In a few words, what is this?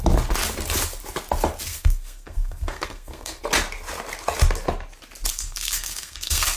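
plastic wrapper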